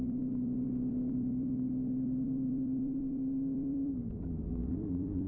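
Car running, heard as a steady droning tone. Near the end the tone dips and wavers in pitch.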